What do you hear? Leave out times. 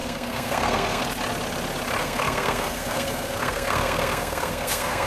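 GAZ-66 off-road truck's engine working hard as the truck churns through snow and mud.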